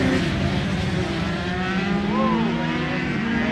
Donington Park Circuit, Derby, United Kingdom - British Motorcycle Grand Prix 2004 ... 125 ...
British Motorcycle Grand Prix 2004 ... 125 free practice ... one point stereo mic to mini-disk ...
24 July, 09:00